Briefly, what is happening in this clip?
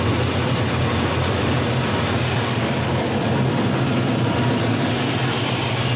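GM 1500 pickup's Vortec engine running at a raised idle after starting.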